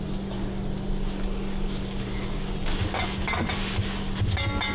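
Hands crinkling and pressing sheets of filo dough down into a round metal baking pan, with light knocks and rubbing against the pan; the handling picks up about three seconds in.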